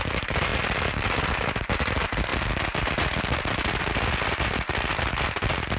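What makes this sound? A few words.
firecrackers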